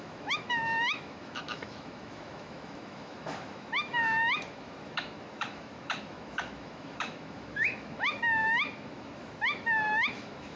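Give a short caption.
Ringneck parakeet calling.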